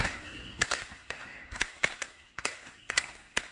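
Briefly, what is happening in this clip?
Ground fountain firework going off.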